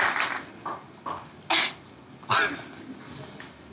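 Audience applause dying away, then a few short breathy bursts of a man's stifled laughter.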